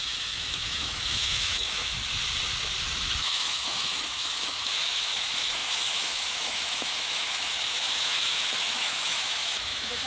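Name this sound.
frying vegetables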